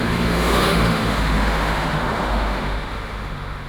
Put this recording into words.
Traffic Sound, In front of the convenience store